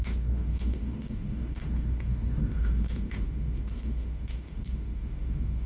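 Soft, irregular metallic clicks and ticks, about two or three a second, as a lock pick probes the pin tumblers of a Guard 834 brass padlock, testing each pin for binding while the core is held under tension.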